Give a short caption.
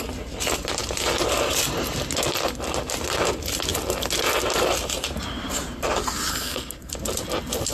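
Plastic bag crinkling and irregular small clicks of beads and chain as a beaded necklace is handled and untangled.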